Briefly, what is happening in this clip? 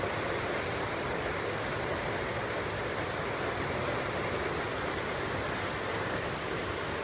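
Steady rushing noise at an even level, without rises or falls.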